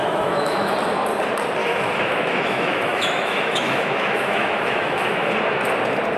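Table tennis balls clicking irregularly on tables and bats from many games at once, with a few sharp pings about three seconds in, over a steady din of voices and movement in a large sports hall.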